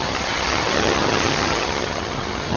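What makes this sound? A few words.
ocean waves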